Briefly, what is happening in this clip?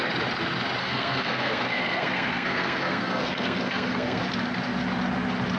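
Busy city street noise from an old film soundtrack: a steady mix of traffic and crowd babble.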